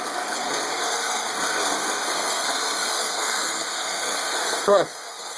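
Lionel electric toy train running on its metal track close by, a steady whirring rumble of motor and wheels that swells slightly as it nears.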